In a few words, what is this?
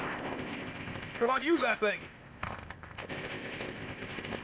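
machine gun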